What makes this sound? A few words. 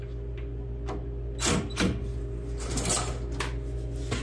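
power drill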